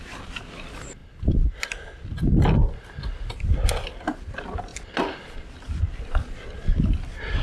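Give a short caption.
A cyclist breathing hard while pedalling up a long, tough climb, with wind rushing over the camera microphone.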